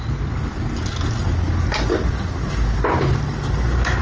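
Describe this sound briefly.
A metal ladle stirring a pot of bean curry, with about seven short, sharp clinks of steel on steel from the ladle and vessels. A low steady hum runs underneath.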